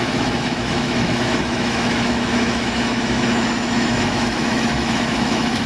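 Large diesel crawler bulldozer running steadily while pushing a load of dirt, a loud even engine drone that holds one pitch throughout.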